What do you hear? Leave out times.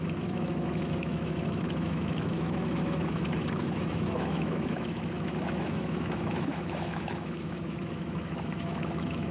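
Outboard motor running steadily at low speed.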